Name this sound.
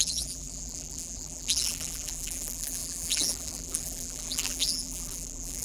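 nestling bird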